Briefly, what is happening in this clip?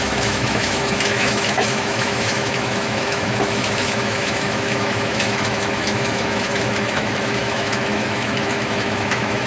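Rice frying in a pan: a steady sizzle with occasional light clicks and scrapes of a utensil against the pan, over a steady low hum.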